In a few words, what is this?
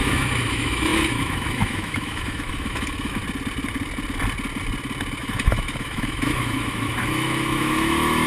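motorcycle engine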